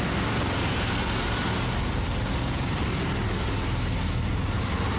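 Steady, loud road traffic noise with a low engine rumble.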